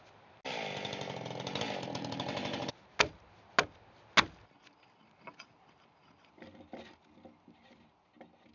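A small engine runs steadily for about two seconds, then an axe strikes into timber three times, loud and sharp, about half a second apart, followed by lighter scattered hewing knocks that fade away.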